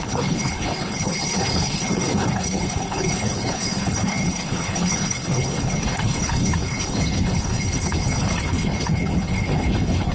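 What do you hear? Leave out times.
Hoofbeats of a pair of horses in harness moving along a packed snowy road, over a steady low rumble.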